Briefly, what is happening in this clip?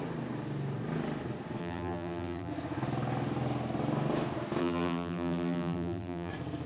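Small ATV engine running and revving as it is ridden around, its pitch rising and falling with the throttle.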